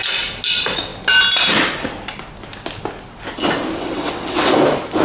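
Steel tongs and metal clinking and clanking against the forge, with several sharp ringing clinks in the first two seconds, then softer scraping as the steel piece is set into the coal fire.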